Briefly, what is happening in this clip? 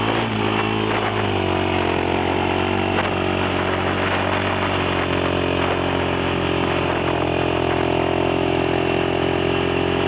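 Honda Recon 250 ATV's single-cylinder four-stroke engine running under way.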